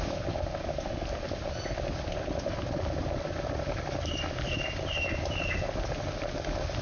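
A pot of mutton curry boiling steadily, an even crackly bubbling. Past the middle there are four short high chirps in quick succession.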